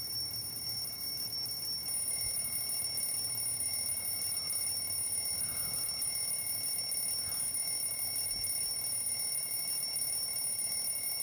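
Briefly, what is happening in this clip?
Alarm clock ringing steadily and without a break, a high, bell-like ring.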